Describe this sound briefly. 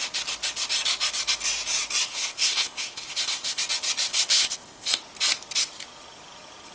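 Sanding stick rubbed in quick back-and-forth strokes over a small plastic model kit part, smoothing off the nubs left where it was cut from the sprue.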